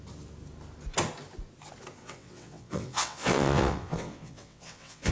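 A door banging shut with a loud thud about three seconds in. A lighter knock comes about a second in, and another thump near the end.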